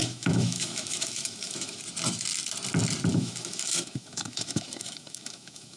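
Rustling and scraping of a braided cable sleeve and wires being handled and pressed into the aluminium rail channel of a laser engraver's frame, with small sharp clicks. It is loudest at the start and again about two and a half seconds in, then thins to light ticks.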